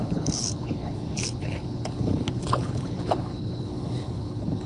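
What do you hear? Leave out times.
Crickets chirring steadily, with small knocks, scrapes and water sounds from a kayak drifting on a river.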